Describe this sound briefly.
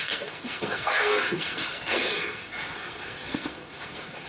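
Scattered scuffling and a few sharp knocks from two people play-fighting, with short bursts of voice or laughter in between.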